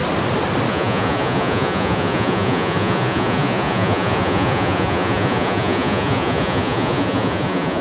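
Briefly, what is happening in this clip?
Water from a small forest stream pouring over a rocky cascade into a pool.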